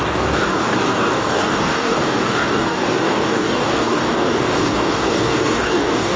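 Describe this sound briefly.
Turboprop aircraft engines and propellers running on the ground.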